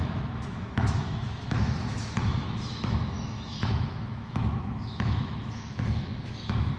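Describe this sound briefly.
Basketball being dribbled on a concrete floor.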